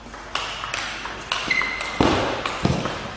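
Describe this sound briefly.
Table tennis rallies: the ball clicks sharply off the rackets and the table in quick exchanges, echoing in a large hall.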